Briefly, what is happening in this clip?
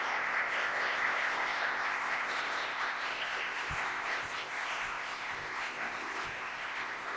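Audience applauding steadily, a dense wash of clapping.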